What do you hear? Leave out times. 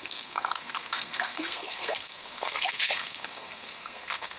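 Light, scattered water splashes and drips as a landing net is swished in the pond and lifted out, letting a small carp swim free.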